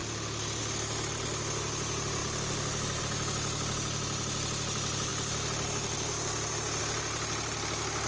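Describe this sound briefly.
Swaraj 735 FE tractor's three-cylinder diesel engine running under load, driving a rice huller through the PTO, over the huller's steady rushing noise.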